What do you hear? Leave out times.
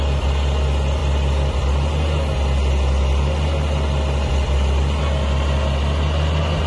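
International 656 Hydro tractor's six-cylinder gasoline engine running steadily as the tractor drives slowly on gravel.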